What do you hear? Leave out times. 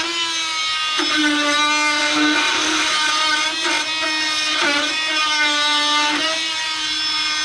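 Rockwell Sonicrafter oscillating multi-tool running with a wood-and-metal blade, scraping Bondo and paint off a steel car body panel: a steady, high-pitched buzz whose pitch wavers and dips as the blade bites.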